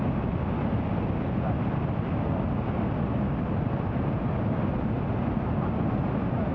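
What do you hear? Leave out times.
Steady running noise of an N700-series Shinkansen travelling at speed through a tunnel, heard from inside the passenger cabin.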